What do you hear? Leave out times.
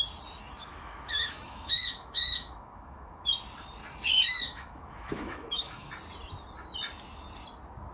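Young gull calling over and over in thin, high-pitched peeps. The short calls come in quick runs, two to four at a time, with brief pauses between.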